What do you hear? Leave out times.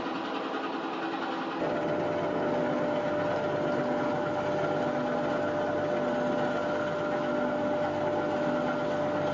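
Wood lathe spinning a poplar blank while a gouge cuts the opening.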